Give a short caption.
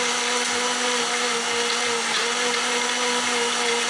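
Electric mixer-grinder blending milk, banana, dates and ice cubes.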